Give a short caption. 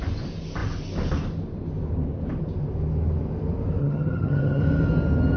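Volvo 7000A articulated city bus pulling away.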